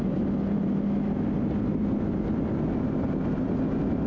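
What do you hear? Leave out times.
Yamaha R15M's single-cylinder engine running at a steady cruise, heard with rushing wind noise, its pitch drifting slowly up and back down with road speed.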